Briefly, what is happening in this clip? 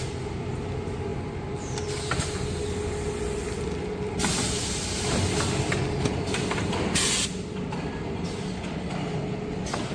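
Kitchen-towel roll packing machine running with a steady hum, its pneumatic cylinders letting out short hisses of air several times, with a few sharp clicks between them.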